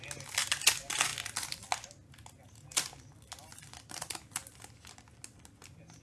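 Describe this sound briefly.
Foil trading-card pack crinkling and tearing as it is opened by hand.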